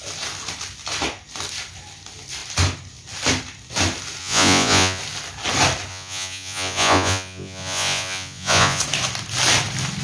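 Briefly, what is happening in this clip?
Clear plastic stretch wrap around a cardboard box crinkling and tearing as it is cut open and pulled off by hand, in irregular rustling bursts.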